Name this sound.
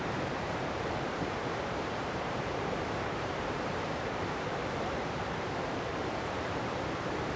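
river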